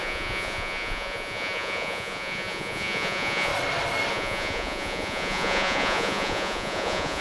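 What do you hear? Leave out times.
Japan Airlines Boeing 767-300ER's twin General Electric CF6-80C2 turbofans on takeoff: a steady high whine.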